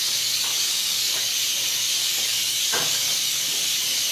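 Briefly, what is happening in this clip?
Steady hiss from a Schenck high-speed turbocharger core balancer, with clicks and knocks as a turbo cartridge is fitted and the hood is shut.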